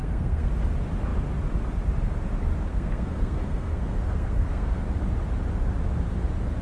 cologne, rhein, rheinauhafen, zwei schiffe
project: social ambiences/ listen to the people - in & outdoor nearfield recordings